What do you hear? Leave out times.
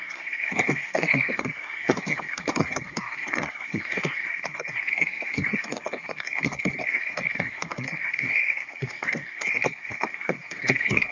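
A steady chorus of frogs calling, mixed with dense crackling throughout.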